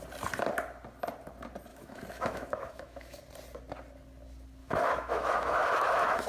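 A puppy playing in a Bergan Turbo Scratcher cat toy: paws scraping the corrugated cardboard pad and the plastic ball rattling in its track, with scattered clicks. A sharp knock about four and a half seconds in is followed by a louder stretch of scraping and rattling.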